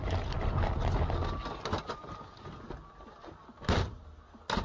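Vehicle and road rumble with crackling that dies away over the first three seconds, then two loud thumps almost a second apart near the end.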